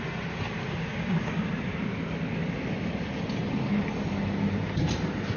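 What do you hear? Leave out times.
Steady low mechanical hum at a petrol station while a car is being refuelled.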